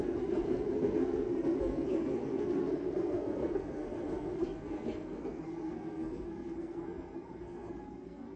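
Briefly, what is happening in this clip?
Sydney Trains double-deck electric train departing.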